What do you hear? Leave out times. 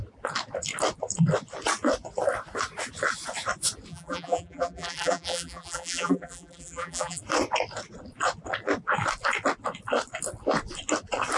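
Close-miked eating sounds: a person chewing and biting handfuls of rice mixed with spicy tomato fish paste curry and boiled vegetables, with a rapid, irregular run of wet, crunchy mouth clicks.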